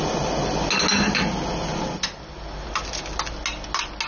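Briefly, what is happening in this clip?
Eggs being beaten in a glass bowl.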